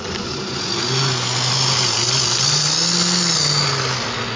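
Model Class 59 locomotive and its loaded freight wagons running past on OO gauge track: the motor hums with a tone that wavers in pitch, while the wagon wheels hiss and rattle on the rails. It swells to its loudest about three seconds in as the train passes, then eases.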